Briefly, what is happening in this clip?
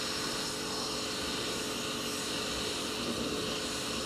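Electric pressure washer running steadily: a constant motor-and-pump hum with an even hiss from the high-pressure water spray.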